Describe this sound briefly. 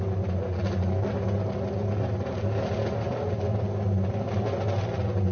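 1972 MV Agusta 500/3 Grand Prix racer's air-cooled three-cylinder four-stroke engine running on warm-up, its revs rising and falling a little under light throttle.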